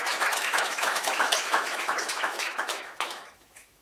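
Audience applauding, many hands clapping together, dying away a little before the end.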